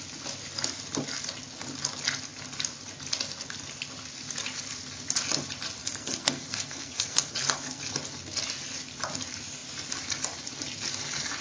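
A spoon stirring and scraping wet semolina halwa in a non-stick frying pan, with irregular light clicks against the pan and a faint sizzle as the sugar syrup cooks off over a high flame.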